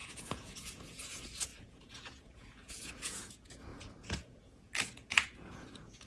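Magic: The Gathering cards being set down and slid around on a playmat by hand: faint, scattered rustles and soft ticks.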